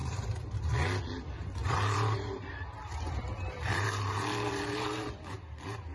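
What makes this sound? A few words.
monster truck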